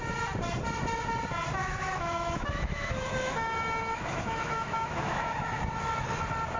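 A tour bus's multi-tone 'basuri' telolet horn playing a tune, a run of short notes stepping up and down, then longer held notes in the second half, over the low rumble of engines and wind on the microphone.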